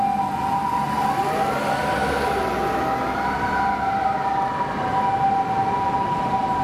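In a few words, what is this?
ambulance siren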